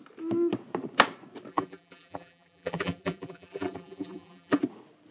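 Irregular taps, clicks and knocks as a Dyson DC24's dust bin is handled and knocked against a plastic cup to empty the dirt out, with one sharper knock about a second in.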